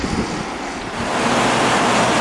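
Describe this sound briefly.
Tokaido Shinkansen N700S sixteen-car train passing through a station at high speed without stopping.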